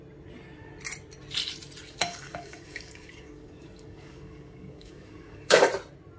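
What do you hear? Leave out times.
Metal hand-held lemon squeezer clicking and clinking against a steel mixer jar as lemons are pressed for juice: scattered light taps.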